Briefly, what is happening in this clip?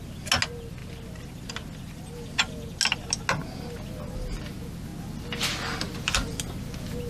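Irregular metallic clicks and taps of hand tools and fittings being handled while a part and hoses are fitted to a Caterpillar truck engine's air compressor, over a faint steady hum.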